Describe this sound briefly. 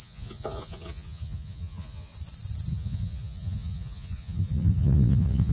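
Steady, high-pitched chorus of insects buzzing without a break.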